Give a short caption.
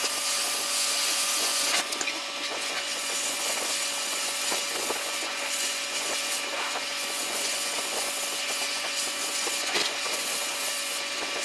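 Electric dog grooming clipper running with a comb attachment, a steady buzz with scattered small clicks as the blade moves through the dog's coat.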